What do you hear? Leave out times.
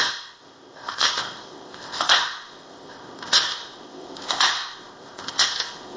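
A 3.5-inch floppy disk being rocked by hand in a Chinon FB-354 revision B drive.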